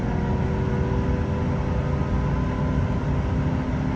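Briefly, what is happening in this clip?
Class 166 diesel multiple unit heard from inside the carriage: a steady low engine and running rumble.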